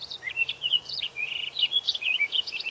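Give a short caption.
Small birds chirping and twittering in quick, overlapping high calls, several at once, with no pause.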